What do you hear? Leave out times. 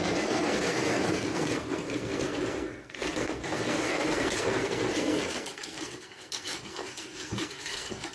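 Ferrets scrambling through clear, wire-ribbed flexible plastic tubing, the thin plastic crinkling and rustling as they move.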